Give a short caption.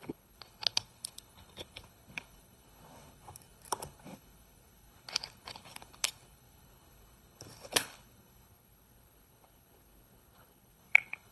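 Slime with glitter, clay bits and beads in it being pressed and poked by fingers, giving faint sticky clicks and crackles in little clusters with pauses between them.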